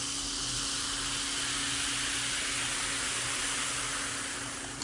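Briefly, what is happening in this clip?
Strong Zero chu-hi poured from a can into a glass of ice.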